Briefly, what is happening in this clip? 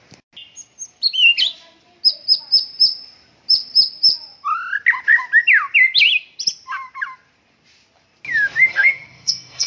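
White-rumped shama singing in three bouts of rapid, varied whistled phrases full of quick sweeping notes, with short pauses between the bouts.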